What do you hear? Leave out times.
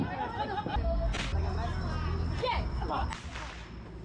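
Fireworks going off.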